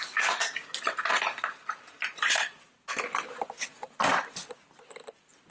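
Irregular clicks, light clinks and rustles of a toothpaste tube and a rubber dental toy being handled, with one louder knock about four seconds in.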